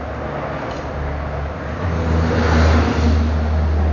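Power drill turning a long extension bar to back out a screw from a plug cover, its motor running steadily and getting louder about two seconds in.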